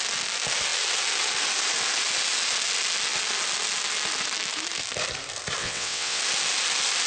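Fireworks going off: a dense, steady crackle of crackling comets and stars, with short low thumps of launches scattered through it and a cluster of them about four and a half seconds in.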